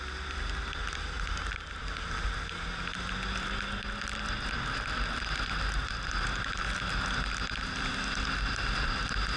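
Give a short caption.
Riding a motorcycle in heavy rain: a steady low wind rumble and wet-road tyre hiss, with many quick ticks from raindrops striking the camera.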